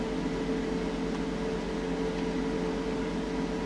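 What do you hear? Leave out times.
Steady room hum: a constant drone with a light hiss behind it, unchanging throughout.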